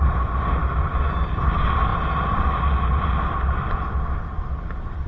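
Wind rumbling on a helmet-mounted microphone while cycling, over steady street and traffic noise that swells in the middle and eases off toward the end.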